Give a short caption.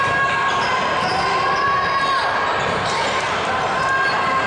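Basketball game in a large, echoing gym: the ball bouncing on the hardwood floor over players' shouts and calls. A few short shrill tones cut through now and then.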